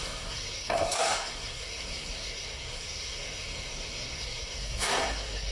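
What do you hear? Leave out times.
Body filler spreader scraping filler onto a truck's sheet-metal fender and mixing board.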